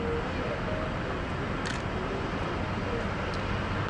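Airbus A320-214's CFM56 jet engines idling as the airliner taxis onto the runway, a steady rushing noise. A couple of sharp clicks come about two and four seconds in.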